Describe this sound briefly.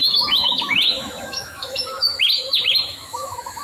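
Birds chirping.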